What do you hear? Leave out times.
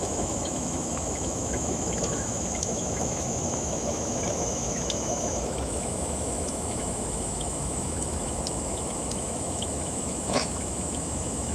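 A thin stream of tap water trickling into a stone basin while a cat licks and laps at the falling water.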